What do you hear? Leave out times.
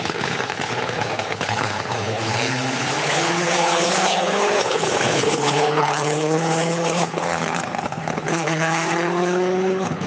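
Rally car engine revving hard at racing speed, its pitch climbing and dropping again and again through gear changes and braking for corners.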